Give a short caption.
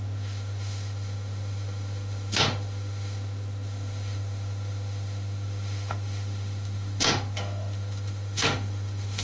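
Large kitchen knife chopping vegetables on a plastic cutting board.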